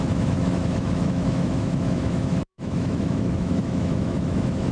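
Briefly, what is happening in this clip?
Towing motorboat's engine running steadily at speed, under a rush of wind and water on the camcorder microphone.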